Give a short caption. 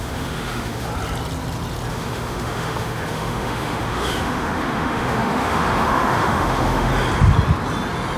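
Street traffic.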